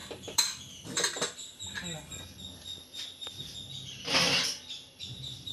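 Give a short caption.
Aluminium pressure cooker lid being unlocked, twisted and lifted off the pot: a series of sharp metal clicks and clanks.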